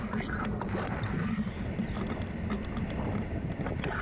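Flight wind buffeting the microphone of a pole-mounted camera during a tandem paraglider flight, a steady low rumble with scattered sharp clicks and taps.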